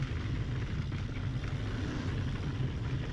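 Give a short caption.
Wind rushing over the microphone with the rumble of mountain bike tyres rolling fast on a dirt trail, steady and loud, with a few brief knocks from bumps.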